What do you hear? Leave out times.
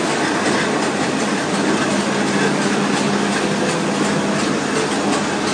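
Komori Lithrone LS 529+C five-colour sheetfed offset press with coating unit running: a steady mechanical whir and low hum with faint, evenly repeating ticks.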